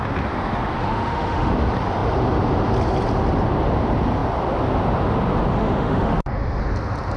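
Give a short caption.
Steady road traffic noise, a continuous rumble and hiss heard from underneath a concrete road bridge.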